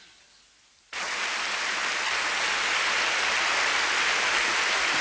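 After a brief quiet moment, an audience's applause starts abruptly about a second in and carries on steadily as many hands clap together.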